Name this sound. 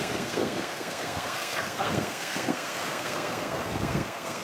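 water splashing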